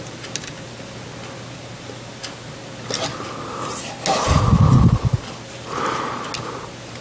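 Plastic Lego bricks clicking and knocking as hands fit a piece onto a built AT-ST model, a few sharp separate clicks with a duller burst of handling about halfway through.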